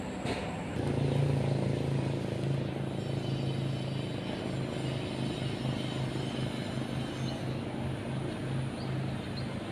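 A low, steady motor drone that pulses slightly, with a few faint, short high chirps in the second half.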